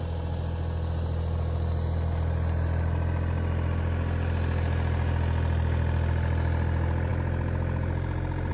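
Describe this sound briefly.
John Deere mini excavator's diesel engine running steadily while its hydraulic arm works a wooden fence post.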